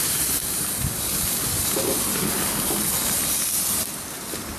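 Freshly flipped flank steak sizzling hard on the hot grates of a gas grill while fat flares up in flames. The hiss drops off noticeably about four seconds in as the flare-up dies down.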